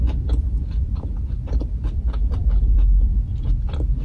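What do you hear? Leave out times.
Close-miked chewing of McDonald's chicken nuggets and fries: wet chewing with many small, sharp crunches and mouth clicks, over a low steady hum.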